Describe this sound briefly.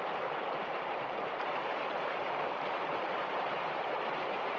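Small shallow stream flowing and babbling over rocks in a steady, even rush, with water spilling over a snow-covered rock.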